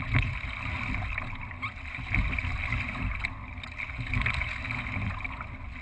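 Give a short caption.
Single scull running through the water under racing strokes.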